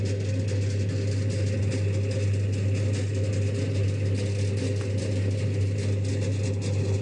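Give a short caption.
Steady, unbroken low engine drone of a running motor vehicle, with no change in pitch.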